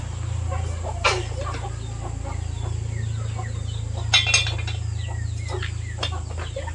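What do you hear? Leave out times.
Chickens clucking, with scattered knocks and clatter.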